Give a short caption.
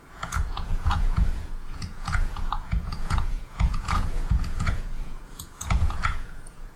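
Irregular clicking of a computer mouse during 3D modelling work, with dull low thumps mixed in.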